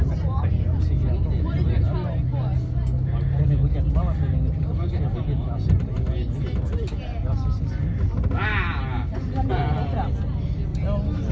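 Steady low rumble of road traffic, with a person talking over it throughout.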